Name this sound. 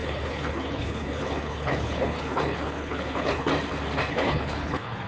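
train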